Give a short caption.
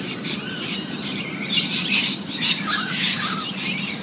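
Small birds chirping and calling, many short scattered calls.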